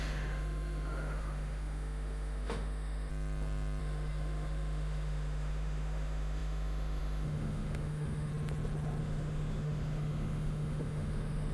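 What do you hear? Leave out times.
Steady electrical mains hum.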